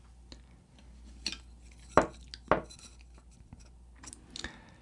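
Wooden chopsticks being picked up and handled at the table, making a handful of light, separate clicks.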